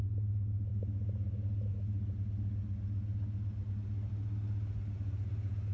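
1977 Chevrolet Caprice Classic's engine idling steadily, a low even drone.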